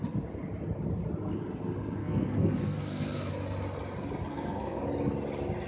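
Road traffic passing close by: motor vehicle engine and tyre noise, with a steady engine hum that sets in about two and a half seconds in.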